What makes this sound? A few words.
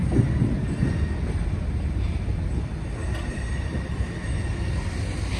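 freight train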